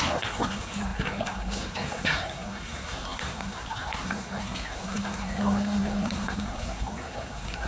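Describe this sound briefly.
Shallow stream water running and trickling through a concrete culvert, with scattered sharp splashes and drips over a steady low hum.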